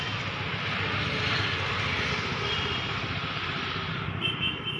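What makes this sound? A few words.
vehicle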